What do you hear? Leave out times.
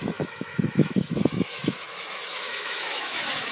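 Turbine engine of an RC model jet flying past overhead.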